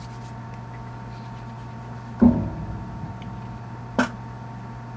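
Steady low electrical hum, with a brief low thud about two and a half seconds in and a short sharp click near the end.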